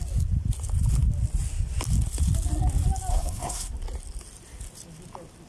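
Uneven low rumbling noise on the microphone, fading out after about four seconds. A faint voice is heard around the middle.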